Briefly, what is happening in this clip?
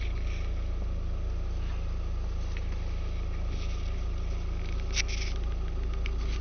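Seat Leon's engine idling, heard from inside the cabin as a steady low hum, with a few brief scratchy noises on top.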